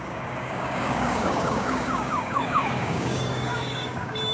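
Classic cars driving past with engine and road noise. An ambulance sounds its siren in a quick run of falling sweeps, about five a second, and a horn sounds once near the end.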